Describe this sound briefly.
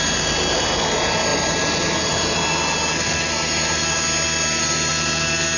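Align T-Rex 600N nitro RC helicopter's glow engine and rotor running at a high, steady pitch.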